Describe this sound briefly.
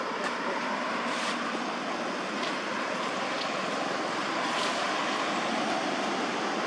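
Steady rushing noise of road traffic passing, with a few faint clicks.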